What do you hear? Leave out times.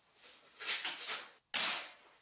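Umarex Legends Cowboy Rifle, a CO2 lever-action air rifle, firing steel BBs.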